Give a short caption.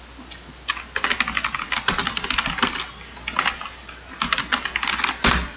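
Typing on a computer keyboard.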